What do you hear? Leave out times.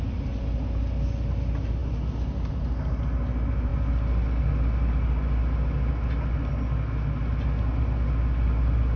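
Bus engine and road noise heard from inside the passenger cabin.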